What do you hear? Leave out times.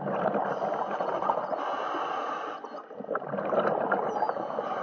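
A scuba diver breathing underwater through a regulator.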